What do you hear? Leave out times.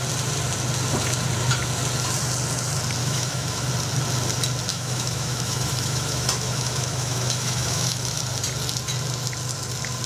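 Food sizzling steadily on a hot teppanyaki iron griddle, with scattered sharp clicks of metal spatulas on the plate and a steady low hum underneath.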